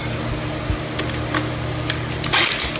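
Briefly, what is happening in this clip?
Hand tools working on a lawnmower's blade bolt.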